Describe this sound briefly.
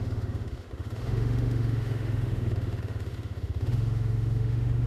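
Polaris Magnum ATV engine running steadily under way, heard from on board the machine.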